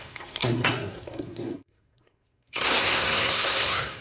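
Metal clunks and knocks as the new pinion gear is worked into the Chrysler 9.25 axle housing. About two and a half seconds in, a cordless impact wrench runs loudly for about a second and a half on the pinion nut, crushing the crush sleeve to set pinion bearing preload.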